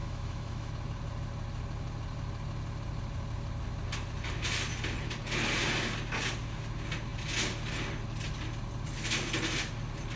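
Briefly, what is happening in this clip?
Rollback tow truck's engine idling steadily.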